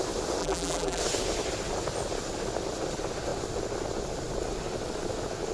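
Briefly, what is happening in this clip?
Steady running noise of a road vehicle in motion, heard from inside: engine and tyres on a wet road.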